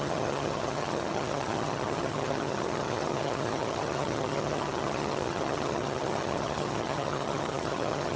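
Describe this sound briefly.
Creek water cascading over boulders and a rock ledge into a shallow pool: a steady, unbroken rush of moving water.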